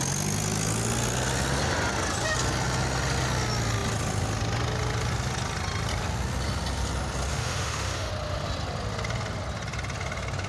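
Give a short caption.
Several farm tractors' diesel engines running hard under heavy load as they drag soil-scraper levellers through loose dirt, the engine pitch wavering up and down.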